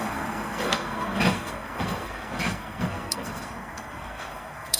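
A metal spoon scraping and knocking as cream cheese is spooned into scored figs on a stainless steel tray: a handful of short, soft clicks and scrapes over a steady background hiss.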